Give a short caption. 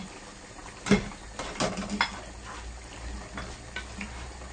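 A spoon stirring mutton and spices frying in a pressure cooker, with irregular clinks and knocks against the pot over a faint sizzle.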